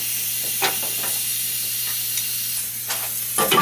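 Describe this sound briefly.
Workshop tool noise under a truck during transmission removal.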